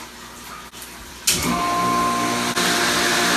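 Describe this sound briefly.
Water running from a tap into a bucket. After a few short bursts of rushing water.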